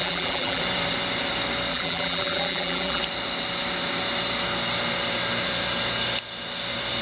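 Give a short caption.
Hyundai-Kia SKT21LMS CNC turning centre running a cutting cycle.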